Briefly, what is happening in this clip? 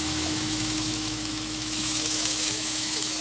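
Chicken strips sizzling steadily in oil in a nonstick frying pan, stirred with a wooden spoon.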